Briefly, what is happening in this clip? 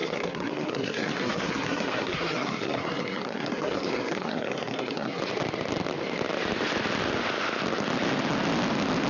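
Fireworks display: a dense, unbroken barrage of aerial shell bursts and crackling, with no let-up in loudness.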